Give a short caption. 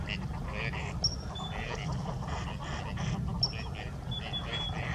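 Gadwall duck calls: a continuous run of short, rapidly repeated quacking calls.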